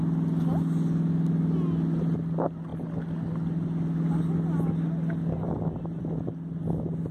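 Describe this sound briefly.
A boat engine running with a steady low hum, under faint indistinct voices of people talking.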